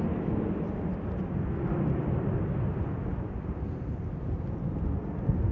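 Jet engines of a departing Boeing 737-800 (CFM56-7B turbofans) as it climbs away: a steady, noisy rumble whose higher part thins out in the second half.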